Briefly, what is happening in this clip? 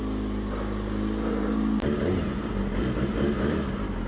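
2003 Kawasaki ZX-6R 636 inline-four engine idling steadily.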